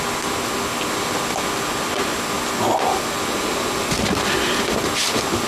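Scattered light clicks and taps, then a cluster of scuffling and rustling from about four seconds in, as cats pounce and paw with their claws at a fabric blanket on carpet.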